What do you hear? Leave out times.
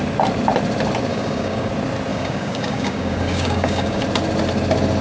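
Silicone spatula scraping and tapping against a plastic pouring container as thick soap batter is emptied into a loaf mold: scattered light clicks and ticks over a faint steady hum.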